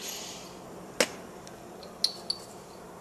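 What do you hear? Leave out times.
A small metal spoon and dishes clinking: several light, sharp clinks.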